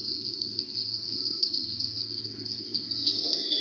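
Steady high-pitched chirring of crickets, with a faint low hum beneath.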